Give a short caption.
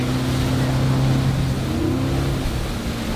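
Super Air Nautique G23 towboat's inboard engine running steadily under power, under the rush of wake water and wind on the microphone.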